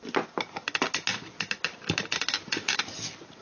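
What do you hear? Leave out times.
Parts of a vintage hand tyre pump being fitted back together by hand: a string of irregular clicks, taps and scrapes.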